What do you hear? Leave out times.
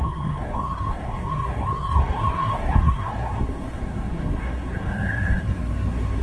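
Emergency vehicle sirens on approaching fire and rescue trucks.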